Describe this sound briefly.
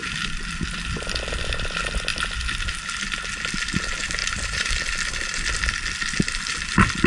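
Underwater ambience: a steady crackling hiss.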